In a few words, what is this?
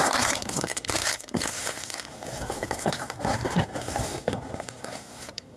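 foil wrapper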